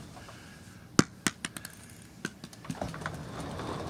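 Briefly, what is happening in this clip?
A deer rummaging at a wooden barrel planter.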